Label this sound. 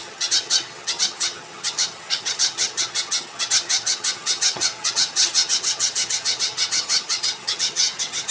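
zebra finch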